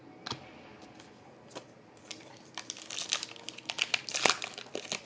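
A few light clicks, then a foil trading-card pack crinkling and tearing as it is opened by hand. The crinkling starts about halfway through and is loudest near the end.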